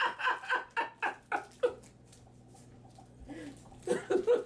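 A person's voice in quick rhythmic pulses for about two seconds, then a shorter run of pulses near the end.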